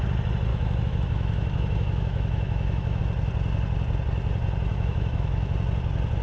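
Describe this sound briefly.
Harley-Davidson Sportster SuperLow 883's air-cooled V-twin running steadily through its stock exhaust, its sound sitting mostly low and holding an even engine speed.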